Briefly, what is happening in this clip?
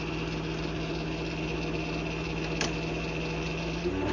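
HP Officejet 6500A inkjet printer mechanism running with a steady whir.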